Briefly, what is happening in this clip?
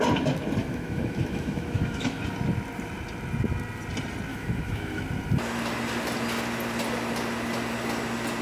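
Wind rumbling and gusting on the microphone, with a few knocks.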